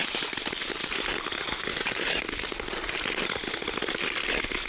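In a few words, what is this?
ice skates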